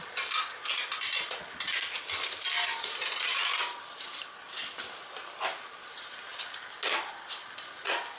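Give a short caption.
The loose bicycle chain of a homemade chain whip and metal tools clinking and rattling as they are handled around a bicycle cassette, in scattered, irregular clicks with short quiet gaps.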